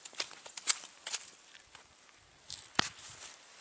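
Footsteps on bare dirt ground: a few separate soft scuffs and knocks, the sharpest about three seconds in.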